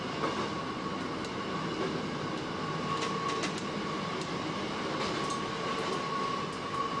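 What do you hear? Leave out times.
Shin-Keisei 8000-series electric train running, heard from the driver's cab: steady wheel and running noise with occasional clicks over rail joints.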